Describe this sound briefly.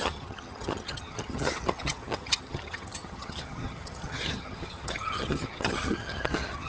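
A person eating close to the microphone: biting and chewing raw vegetables and rice, with many short, sharp crunches and clicks scattered throughout.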